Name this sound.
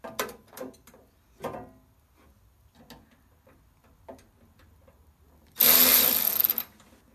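power tool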